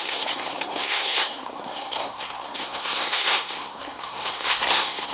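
Hand-opening a tightly wrapped small pack of trading cards: irregular crinkling and rustling of the wrapping as it is pulled and worked open.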